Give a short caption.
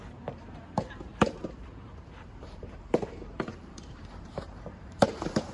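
Soft tennis rally: the soft rubber ball struck by rackets and bouncing on the court, a string of about eight sharp pops at uneven spacing, with a few footsteps between them.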